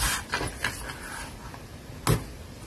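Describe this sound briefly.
Handling noise of card-making at a desk: small tools and paper being picked up and set down on a cutting mat.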